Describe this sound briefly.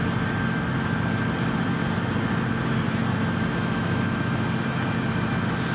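A fire engine's pump and engine running steadily at constant speed to feed a hose line, with the hiss of water spraying from the hose nozzle.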